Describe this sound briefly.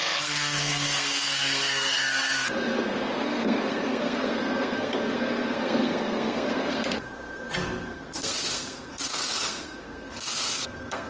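Power tools working sheet metal, in several separate passes: first a steady run.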